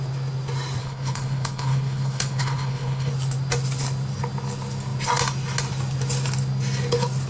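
Scattered light clicks and rustles of hands handling a small wooden box and a strip of fabric trim, with a short cluster of louder clicks a little past halfway. A steady low hum runs underneath.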